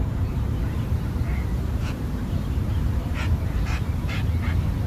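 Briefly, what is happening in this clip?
Outdoor ambience.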